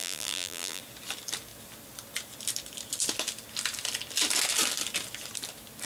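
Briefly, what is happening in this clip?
Foil trading-card pack wrappers being torn open and crinkled by hand, with cards handled and tapped between the packs. The crinkling comes in bursts.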